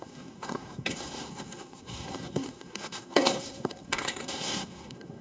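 Burning logs being prodded and shifted with a wooden stick in a metal fire bowl: knocks and scrapes of wood against wood and metal, loudest about a second in and again between three and four and a half seconds in.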